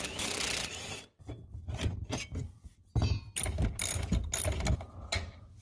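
Hand ratchet clicking in short, irregular runs as 13 mm bolts holding a bracket are loosened, after a steady rushing noise that stops about a second in.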